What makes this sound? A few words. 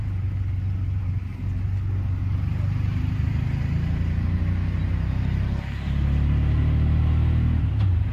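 auto-rickshaw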